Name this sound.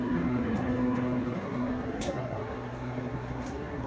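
mechanical hum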